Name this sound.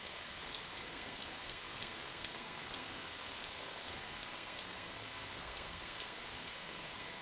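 computer mouse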